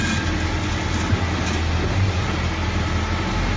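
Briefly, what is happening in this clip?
Heavy diesel engines of a truck-mounted concrete pump and a concrete mixer truck running steadily while concrete is being pumped.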